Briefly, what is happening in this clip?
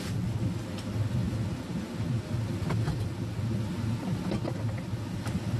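Napa cabbage stir-frying in a steel wok over a gas burner.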